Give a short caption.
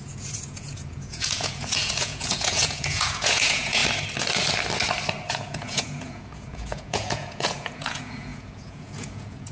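Hands handling small plastic toy pieces and paper from Kinder Joy eggs.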